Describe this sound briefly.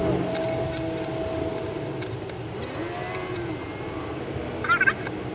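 Steady road and engine noise from inside a moving car, played back sped up.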